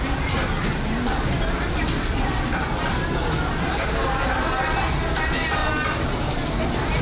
仁化黃昏市場, Dali Dist., Taichung City - in the dusk market
walking in the dusk market, Traffic sound, vendors peddling, Binaural recordings, Sony PCM D100+ Soundman OKM II